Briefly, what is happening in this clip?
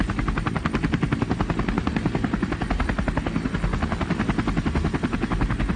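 Rotor blades beating in a loud, rapid, steady chop, a helicopter-like rotor sound.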